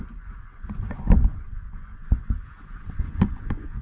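Irregular knocks and clicks of a jigging rod and reel being worked against a hooked fish on a boat's bow, over a steady hiss. The loudest knocks come about a second in and about three seconds in.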